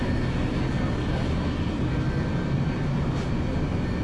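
Supermarket interior ambience: a steady low rumble and hum of the store's background noise, with a few faint thin steady tones.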